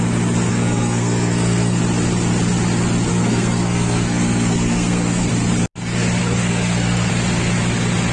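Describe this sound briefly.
Light aircraft's engine and propeller droning steadily as heard inside the cabin in flight: a constant low hum over a loud rushing noise.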